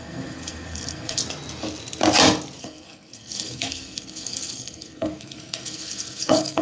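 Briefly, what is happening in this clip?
Soaked rice being scraped from a bowl into a pot of boiling water, with a steady bubbling hiss and scattered knocks of the bowl and spoon on the steel pot.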